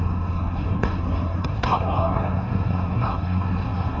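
A sharp tennis ball impact just under two seconds in, the loudest sound, with a fainter knock about a second in, followed by a player's voice calling out briefly; a steady low hum lies underneath.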